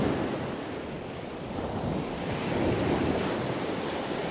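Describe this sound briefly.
Sea surf washing onto a sandy beach, a steady rush that swells and ebbs slowly, with wind buffeting the microphone.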